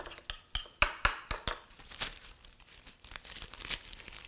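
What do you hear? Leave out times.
A clear plastic bag crinkling in quick, irregular crackles as it is opened and handled to be filled with a spoon.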